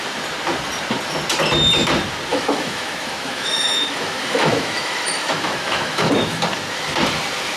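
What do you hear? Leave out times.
Found-object instruments playing slow, sparse theatre sound.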